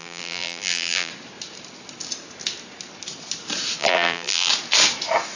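Books being lifted off stacks of glued notepad paper and handled on a table: soft paper and cover rustles, then a few louder knocks and scrapes of books about four and five seconds in.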